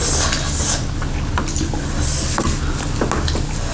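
Close-up eating sounds of a meal of barbecued ribs, wings and momo: soft wet chewing and smacking, with two sharp clicks a little under a second apart past the middle, over a steady low hum.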